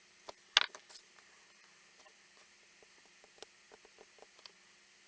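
Small plastic clicks and taps from handling a glue bottle and a diamond-painting pen picking rhinestones out of a plastic tray, with one sharper click about half a second in.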